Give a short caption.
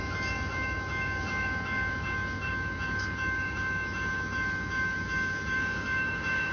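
A railroad crossing bell rings steadily over the fading rumble of a passing freight train.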